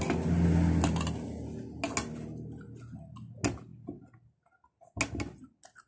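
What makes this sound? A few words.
food handling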